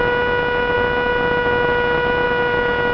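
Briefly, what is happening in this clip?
Steady electrical buzzing hum with a constant pitch over a bed of hiss, on the audio track of an analog FPV video recording.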